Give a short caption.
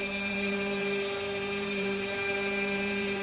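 Shapeoko Pro's VFD spindle turning a 1/8" end mill at 12,000 rpm, engraving into a cast iron pan.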